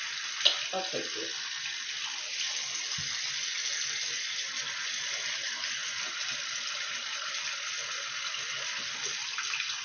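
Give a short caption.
Bathroom sink tap running steadily while cold water is used to wash a face.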